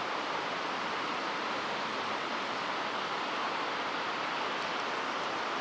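Steady, even rushing noise, loud and unchanging, with no rhythm, tones or distinct events.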